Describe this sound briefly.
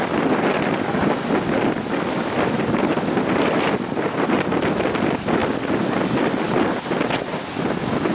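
Wind blowing across the camera microphone.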